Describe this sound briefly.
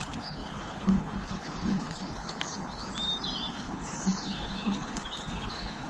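Small birds chirping at many scattered moments.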